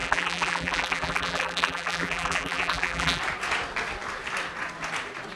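Audience applauding, many hands clapping in a dense patter that slowly dies down near the end.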